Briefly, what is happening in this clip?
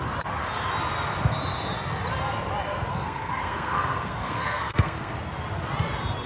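Indoor volleyball play in a large hall: sharp ball hits and shoe squeaks on the court over a steady din of shouting players and spectators.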